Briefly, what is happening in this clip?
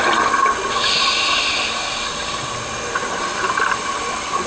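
Underwater sound of a scuba dive.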